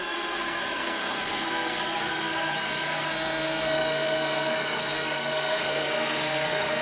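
Cordless impact driver spinning a 6 mm arrowhead-tip multi-purpose drill bit through ceramic tile: a steady motor whine, growing slightly louder partway through as the bit bores in.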